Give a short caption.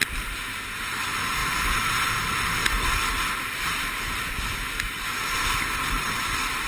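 Skis sliding and carving on packed snow, with wind rushing over the camera's microphone: a steady hiss that swells and eases with speed, broken by scattered short clicks and knocks.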